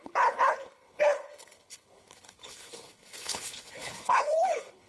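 Dogs barking in a fight: four sharp barks in the first second and a half, then a longer yelping bark near the end that rises and falls in pitch.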